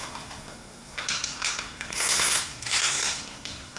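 Plastic clicking and clattering from a homemade Fischertechnik pinball machine being played, as its flippers are worked and the ball knocks about. The clicks come in several short bursts from about a second in.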